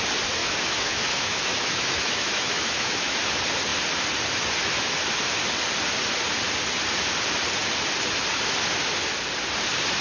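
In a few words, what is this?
waterfall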